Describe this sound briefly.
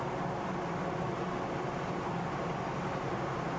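Steady engine and road drone of a car driving through a road tunnel, heard from inside the cabin.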